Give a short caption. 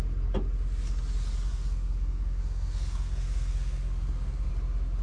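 A 2011 Ford F350's 6.7 L Power Stroke V8 turbo-diesel running at idle with a steady low hum.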